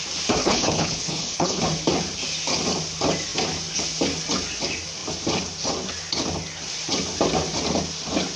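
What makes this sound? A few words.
frying food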